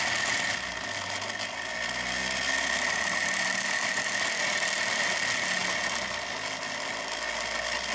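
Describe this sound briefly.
The 3D-printed magnet rotor of a hall-sensor-triggered pulse motor spinning fast.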